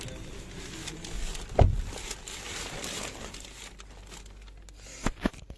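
Clear protective plastic sheeting on a new car's rear seat crinkling and rustling as someone sits down on it. A dull thump comes about one and a half seconds in, and two sharp clicks near the end.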